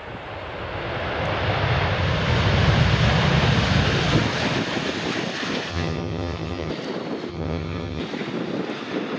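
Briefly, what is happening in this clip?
Boeing 737-800's CFM56 jet engines in reverse thrust on the landing roll-out on a wet runway.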